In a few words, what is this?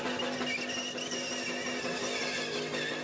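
truck engine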